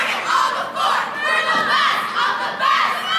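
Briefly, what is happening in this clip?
Cheerleading squad yelling a cheer in unison.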